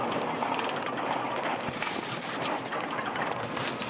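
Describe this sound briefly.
Riding in a small open vehicle: steady road and wind noise with constant rattling and knocking from the vehicle's body.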